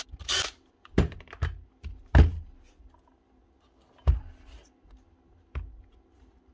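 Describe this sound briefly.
A power driver backing out the tool's housing screws.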